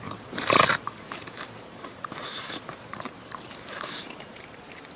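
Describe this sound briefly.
A pug biting and chewing at raw pumpkin flesh: a run of separate bites and scrapes.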